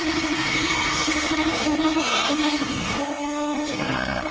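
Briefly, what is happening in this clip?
SAB Goblin 700 electric RC helicopter flying 3D aerobatics: the whine of its Align 750MX brushless motor and the main and tail rotor blade noise.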